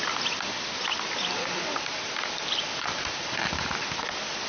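Chipmunk moving about among dry roots and twigs: scattered small clicks and rustles, with a denser run of sharper clicks about three seconds in.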